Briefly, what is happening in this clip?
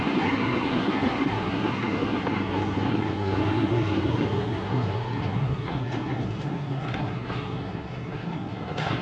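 Caterpillar 416F backhoe loader's diesel engine running under way, fading as the machine moves off and growing louder as it comes back close.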